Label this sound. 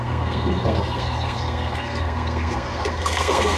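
fish splash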